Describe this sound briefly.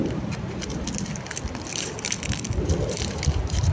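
Someone climbing a bare tree trunk by hand and foot: faint scattered scrapes and crackles against the bark, over an uneven low rumble.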